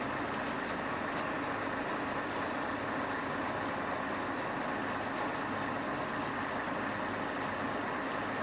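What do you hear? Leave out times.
Scania CN113CLL city bus heard from inside the passenger cabin: its six-cylinder diesel and Voith automatic drivetrain running steadily at low speed.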